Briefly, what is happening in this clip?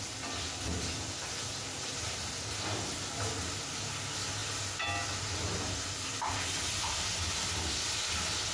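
Food sizzling and frying in a pan on a gas stove, with a steady hiss, while a spoon stirs it and knocks against the pan several times in sharp clicks.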